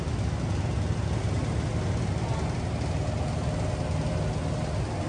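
Tea-factory grading machinery and its dust-extraction blower running: a steady low drone with an even hiss over it.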